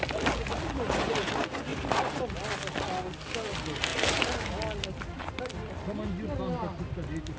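Indistinct, quiet men's talk, with scattered clicks and rustling of handling noise from the phone close to the clothing.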